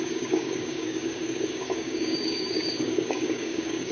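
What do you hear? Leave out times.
Khichuri (rice and lentils) boiling in a pot, a steady bubbling with faint scattered pops.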